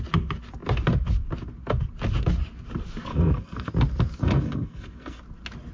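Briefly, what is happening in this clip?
Plastic clicks, knocks and rattles of the cabin air filter and its cover being slid back in and pushed into place behind the glove box opening, in a quick irregular run with some low thuds.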